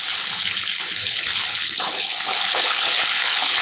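Freshly added sliced onions sizzling in hot oil with fried chana dal and urad dal. From about two seconds in, a metal ladle scrapes and stirs them in the pan.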